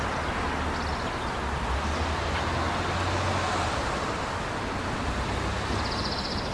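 Outdoor parking-lot ambience: a steady wash of noise with a low vehicle rumble that swells about two to four seconds in, and a brief high trill near the end.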